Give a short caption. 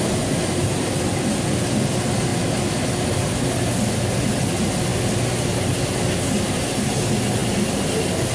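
Citizen C32 CNC Swiss-type lathe running a machining cycle: a steady machine hum under the hiss of cutting coolant spraying inside the enclosure.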